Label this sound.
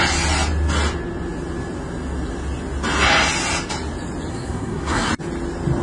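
rubber strip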